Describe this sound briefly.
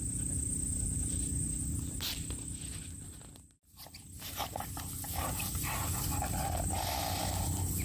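Two dogs playing in grass, panting with mouths open, with scuffling and rustling as they move.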